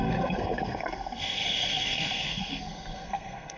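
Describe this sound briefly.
Scuba diver breathing through a regulator underwater.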